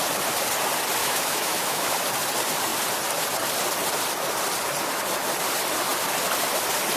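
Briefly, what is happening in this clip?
Steady rushing of a mountain stream flowing over rocks and shallow riffles.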